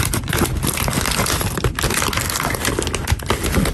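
Paper crinkling and rustling as a translucent paper bag is handled and the paper cards inside are pulled out: a dense, irregular run of sharp crackles.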